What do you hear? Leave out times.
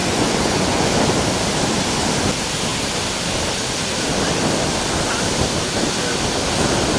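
Sea surf washing onto a beach, a steady rushing noise with wind on the microphone.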